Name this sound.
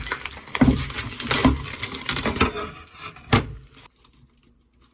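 meat preparation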